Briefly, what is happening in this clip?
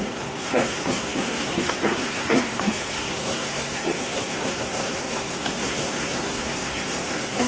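Whiteboard being wiped clean by hand with a small eraser pad: a steady scrubbing hiss with small ticks as the pad drags over the board.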